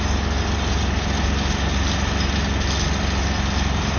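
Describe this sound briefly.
Haulotte H21TX boom lift's diesel engine running steadily with a deep, low hum.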